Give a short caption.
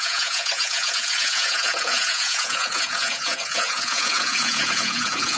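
Spoon stirring sugar into vinegar in a bowl.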